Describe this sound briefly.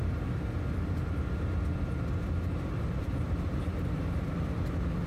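Steady low rumble of a car's engine and tyres at motorway speed, heard from inside the cabin.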